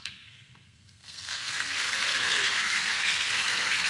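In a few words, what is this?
applause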